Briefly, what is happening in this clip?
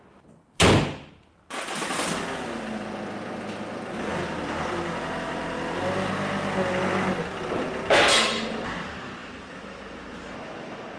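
A car door is shut with a loud thud.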